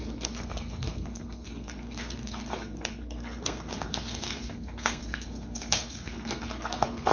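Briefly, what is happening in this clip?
Foil Pokémon card booster pack crinkling and tearing as it is pulled open by hand, in irregular rustles and crackles.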